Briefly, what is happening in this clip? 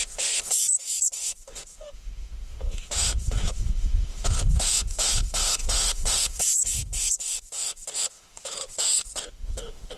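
Lemming chattering.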